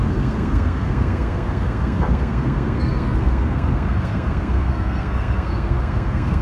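Boeing 737-800 jet engines heard from the ground as a steady low rumble while the airliner flies overhead. A few short, faint bird chirps come through about halfway in.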